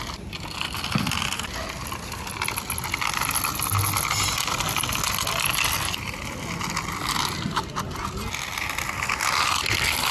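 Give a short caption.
Toy van's small wheels rolling and scraping over rough concrete as it is pushed by hand.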